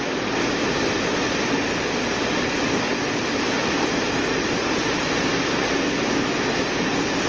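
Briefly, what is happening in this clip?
X 2800 diesel railcar running through a tunnel: the steady noise of wheels on rail and engine, reflected back by the tunnel walls.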